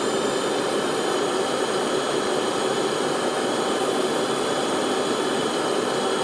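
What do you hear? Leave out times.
Steady jet engine and airflow noise heard inside the cabin of a Boeing 777-300 on final approach, with a faint wavering high whine.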